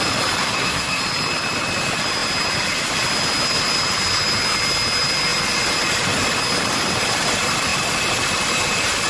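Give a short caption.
Helicopter engine and rotor noise heard from inside the cabin: a steady rush with a faint, steady high whine.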